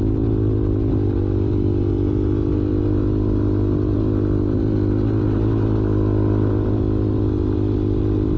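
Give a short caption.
A 2002 Honda XR200's single-cylinder four-stroke engine running steadily at an even pace.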